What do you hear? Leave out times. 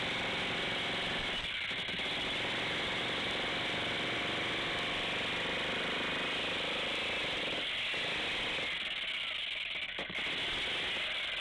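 Jackhammer breaking a concrete slab, hammering continuously and stopping briefly a few times.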